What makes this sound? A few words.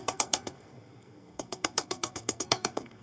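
mallet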